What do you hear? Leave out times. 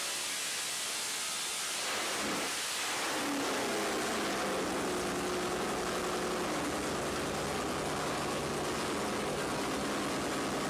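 358 cubic inch small-block Chevrolet race engine running loudly on the dyno.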